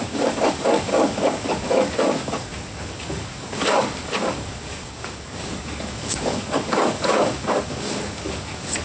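Pet hedgehog crunching dry kibble, in quick runs of crunches with short pauses between, and one sharp click about six and a half seconds in.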